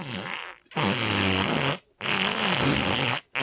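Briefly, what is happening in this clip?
A long run of separate fart noises, some short and some drawn out with a buzzing pitch.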